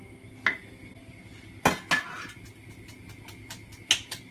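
Wooden spoon and plastic measuring cup knocking against the rim of an enamelled cooking pot while packed brown sugar is scraped out into it. There are a few sharp knocks, the loudest a pair about two seconds in, then a quick cluster of lighter taps near the end.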